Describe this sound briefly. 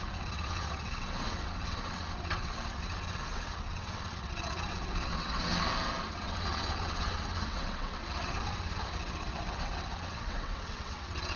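Homemade backhoe excavator's engine running steadily, driving its hydraulics while the boom and bucket are worked from the valve levers; the sound swells briefly a few times under load. The machine is running with low oil in the tank.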